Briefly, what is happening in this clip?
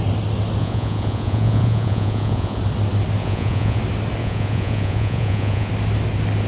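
Steady rushing noise with a low, steady hum underneath, unchanging throughout.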